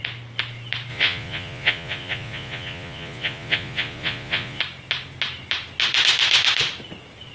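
Lato-lato clacker toy: two hard plastic balls on a string knocking together about three times a second, then a quicker, louder run of clacks near the end before it stops.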